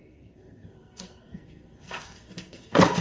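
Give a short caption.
A cat batting a small toy ball into a cardboard box.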